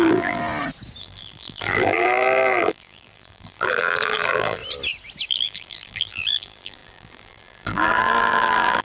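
Cattle mooing: four moos of about a second each, the last one near the end.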